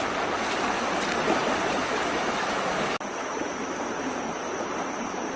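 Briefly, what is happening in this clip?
Shallow river rushing steadily over rocks in a riffle, its level stepping abruptly louder and quieter a few times.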